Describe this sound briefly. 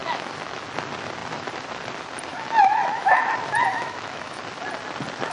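Steady hiss of falling rain.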